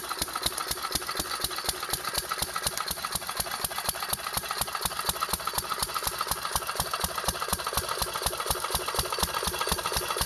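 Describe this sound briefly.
1929 Hercules-built Economy model XK single-cylinder stationary engine running with a steady, even exhaust beat, firing on every cycle as a throttle-governed engine does rather than hitting and missing.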